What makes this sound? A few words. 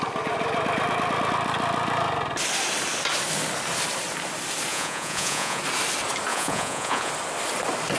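moped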